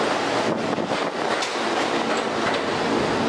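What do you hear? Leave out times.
R46 subway train pulling out of an elevated station and rolling past.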